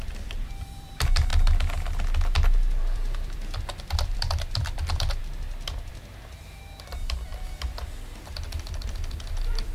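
Typing on a computer keyboard: irregular keystrokes in short bursts, with a lull of about a second a little past the middle.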